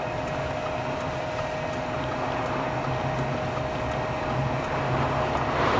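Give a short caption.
Steady road and engine noise heard from inside a moving vehicle, with a constant faint hum.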